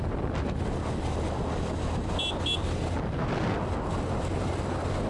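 Motorcycle running at road speed with wind and road noise on the microphone, and two quick high-pitched beeps about two and a half seconds in.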